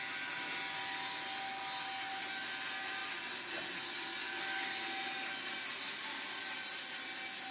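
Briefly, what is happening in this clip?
Holzmann BBS 550smart portable band sawmill.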